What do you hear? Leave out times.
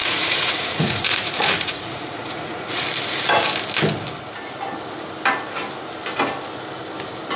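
Green onions and sweet peppers sizzling on a hot stovetop grill pan, with several sharp clicks of metal tongs and a spatula against the pan as the vegetables are turned.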